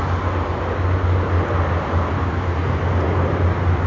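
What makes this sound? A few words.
aircraft engine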